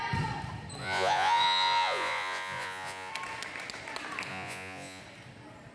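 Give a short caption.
Volleyball match in a reverberant school gym: spectators and players calling out.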